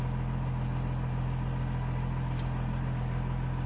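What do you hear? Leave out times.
Cummins ISX diesel of a 2008 Kenworth W900L idling steadily, a constant low hum with no change in engine speed.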